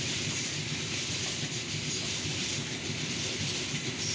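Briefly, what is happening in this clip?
Open coal wagons of a long Babaranjang coal train rolling past at a steady pace, the wheels clicking over the rail joints in a continuous steady rumble.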